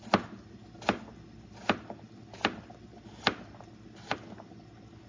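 Chef's knife chopping a peeled cucumber on a board: a steady series of sharp knocks as the blade hits the board, a little more than one chop a second.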